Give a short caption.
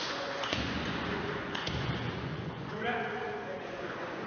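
Table tennis ball clicking back and forth off the paddles and the table in quick rallies, with people talking in the background.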